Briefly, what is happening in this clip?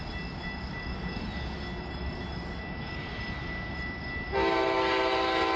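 Approaching train: a low rumble builds.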